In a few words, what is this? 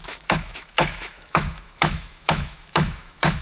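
wood chopping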